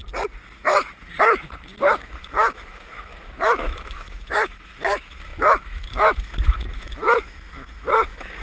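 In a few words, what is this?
dog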